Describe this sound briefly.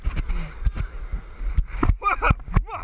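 A person splashing and sloshing through a wet foam pit, with a steady low rumble and sharp knocks from wind and handling on the camera's microphone.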